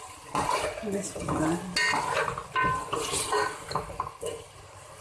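A spoon stirring chicken pieces frying in onion-tomato masala in a steel pot: scraping, with clinks and knocks against the pot, the sharpest about one and a half seconds in, over a faint sizzle.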